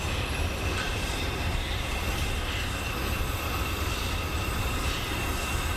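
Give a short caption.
LNER B1 4-6-0 steam locomotive 61306 'Mayflower' and its train moving slowly past: a low rumble from the wheels on the rails with a steady high squeal.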